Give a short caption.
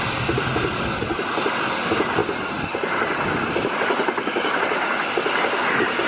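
CC206 diesel-electric locomotive passing close by with a passenger train.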